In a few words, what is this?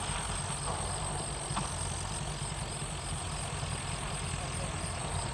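tractor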